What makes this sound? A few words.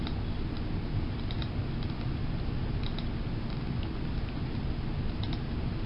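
room noise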